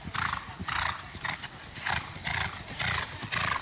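Show-jumping horse cantering on a sand arena: hoofbeats and breaths at a steady stride rhythm of about two a second.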